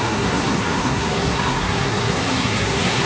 Porta Maggione, Fano (PU), Traffic